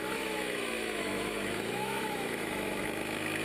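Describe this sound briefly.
Puch MS50 moped's fan-cooled 70 cc two-stroke engine running on the road, its revs falling as the moped slows from about 75 km/h.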